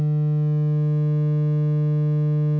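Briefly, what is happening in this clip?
Subwoofer in a small 3D-printed enclosure playing a 150 Hz sine test tone, a steady loud low hum, while its power is turned up towards 15 watts.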